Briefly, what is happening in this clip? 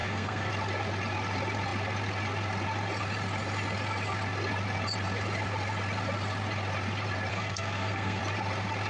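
Wood lathe's electric motor running steadily with a constant low hum as it spins a finished wooden goblet, with a few light clicks and scrapes.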